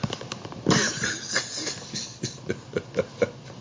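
A man laughing in a run of short, breathy bursts, picking up about a second in.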